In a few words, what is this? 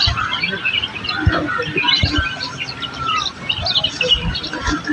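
bird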